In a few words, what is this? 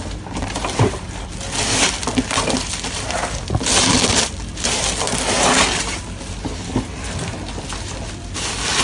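plastic wrap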